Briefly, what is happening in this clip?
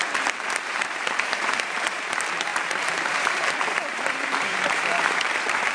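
Theatre audience applauding.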